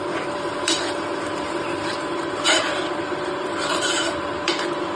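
A metal spoon stirring and scraping thick cooked oats around a nonstick pan, a steady rubbing scrape. Two sharp clicks come about a second in and near the end, over a constant low hum.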